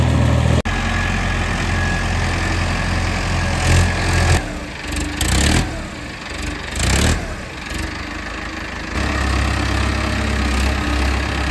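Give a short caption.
Tractor diesel engines running at a steady, even beat, heard across several abrupt cuts.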